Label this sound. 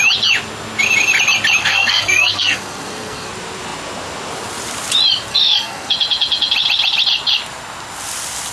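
toy bird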